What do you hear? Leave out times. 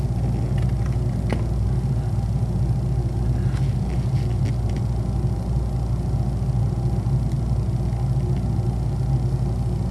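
A steady low rumble runs throughout, with a few faint, sharp clicks scattered through it from a small tortoise biting into a romaine lettuce leaf.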